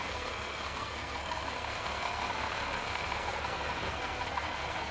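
Fire truck's diesel engine idling steadily, with a faint constant whine over the low engine noise.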